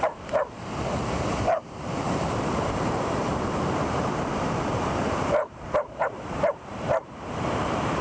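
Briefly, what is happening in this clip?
American Eskimo dog barking in short clusters of a few sharp barks.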